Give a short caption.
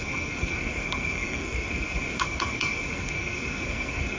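Steady high-pitched insect drone.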